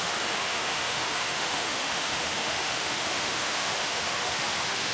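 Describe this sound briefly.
Rushing creek water, a loud steady rush.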